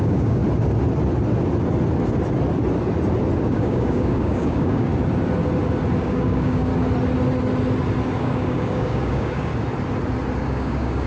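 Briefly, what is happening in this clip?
Steady cabin noise of an Airbus A320, a constant low rumble and rush of air heard from among the passenger seats.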